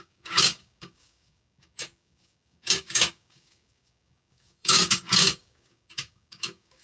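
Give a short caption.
Scattered metal clicks and clacks from a Remington 870 Tac-14 pump shotgun being worked by hand as its fore-end and action are slid apart during disassembly.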